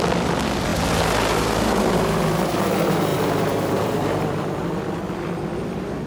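AH-64 Apache attack helicopter flying low and passing overhead. The rotor and engine noise is loud, swells to a peak about one and a half seconds in, then slowly fades.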